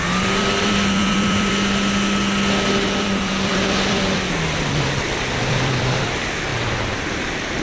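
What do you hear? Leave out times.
Wind rushing over a wing-mounted camera on a Parkzone Radian electric glider in flight, with the hum of its brushless electric motor and propeller.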